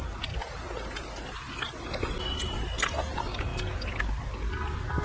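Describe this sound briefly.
Close-miked chewing of a mouthful of rice and vegetable curry, with scattered small clicks.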